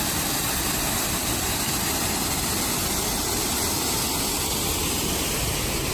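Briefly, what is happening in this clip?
Water pouring over a low concrete mill-dam spillway.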